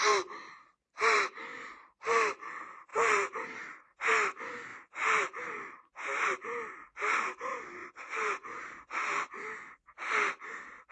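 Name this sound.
breathing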